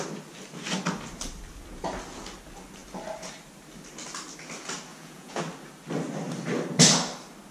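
Footsteps and scuffs on a littered floor with irregular knocks and scrapes, the loudest knock about three-quarters of the way through, and a brief creak near the middle.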